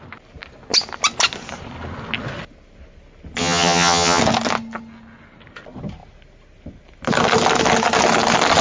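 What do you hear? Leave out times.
A car tyre crushing one object after another: an aluminium drink can, nut shells and dry penne pasta.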